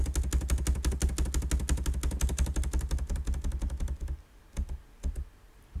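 Computer keyboard typing: a fast, even run of key clicks with a low rumble under it, stopping about four and a half seconds in, then a few single clicks.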